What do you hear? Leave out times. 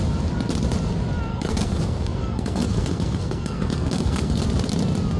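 Aerial fireworks shells bursting in rapid succession: sharp cracks and bangs over a continuous low rumble.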